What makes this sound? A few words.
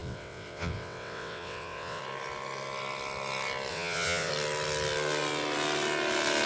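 model airplane engine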